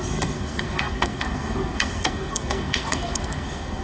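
Button presses on an HP laser multifunction printer's control panel: about five sharp plastic clicks, two quick pairs and then a single one, as the menu is stepped through, over a steady low hum.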